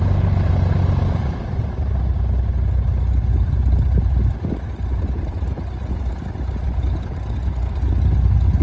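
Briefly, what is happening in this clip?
Maule M5's Lycoming piston aircraft engine and propeller running on the ground at low power.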